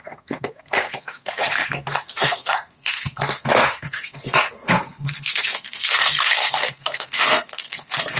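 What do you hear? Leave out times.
Hockey card packs being torn open and their wrappers crinkled, with cards handled between them.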